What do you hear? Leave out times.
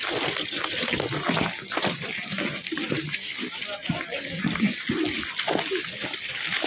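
Footsteps crunching on packed snow at an irregular pace, with faint voices of people talking.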